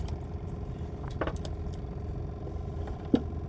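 Small air-cooled petrol engine on a wooden fishing boat idling steadily, with two short knocks, the louder about three seconds in.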